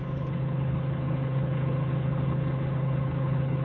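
Forklift engine idling steadily while the forklift stands still.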